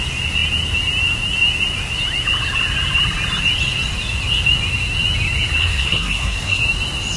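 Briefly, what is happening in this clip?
Night ambience of crickets trilling steadily in chorus.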